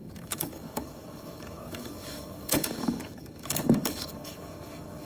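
Piano-key transport buttons on a Citizen JCTR141K double-cassette boombox being pressed and latching: two light clicks about half a second in, then louder mechanical clunks about two and a half and about three and a half seconds in as the record and play keys go down together.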